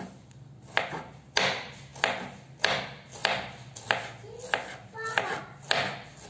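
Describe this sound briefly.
Kitchen knife slicing courgettes on a wooden cutting board.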